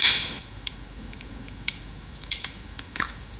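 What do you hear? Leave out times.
Two novelty plastic lipstick tubes handled close to the microphone.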